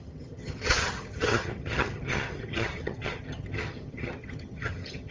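Wasabi Cheetos being chewed, an irregular run of faint crisp crunches.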